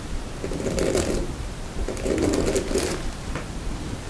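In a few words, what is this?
hairbrush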